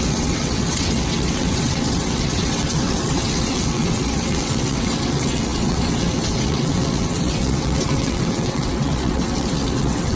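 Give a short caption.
Steady sizzle of meatballs browning in hot oil in a skillet.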